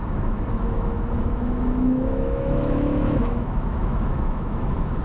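Lexus RC F's V8 running through an Armytrix header-back exhaust, heard from inside the cabin with the windows down: a steady rumble mixed with wind and road noise, the engine note climbing briefly in the middle.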